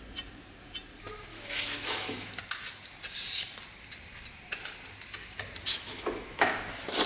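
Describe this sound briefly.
Steel mortise chisel being honed on abrasive paper: rubbing, scraping strokes, first uneven.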